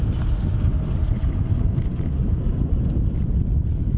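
Wind buffeting the microphone of an electric fat bike ridden at full throttle, heard as a loud, steady, rough low rumble.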